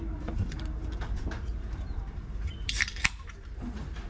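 Inside the cab of a vintage two-axle tram: a steady low rumble with a run of sharp metallic clicks and clinks, the loudest cluster about three seconds in.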